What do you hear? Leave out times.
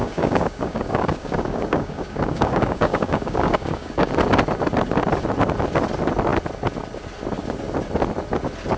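Inside the cab of an SD40-2 diesel-electric locomotive under way: the 16-cylinder EMD diesel drones low under a steady mix of wheel-and-rail noise and cab rattles. Wind buffets the microphone.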